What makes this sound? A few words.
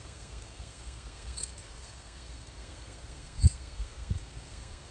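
knitting needles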